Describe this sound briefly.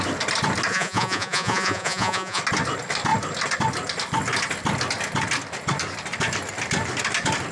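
Old 16 hp single-cylinder flywheel diesel engine ('black engine') running steadily, a constant rhythm of evenly spaced exhaust knocks.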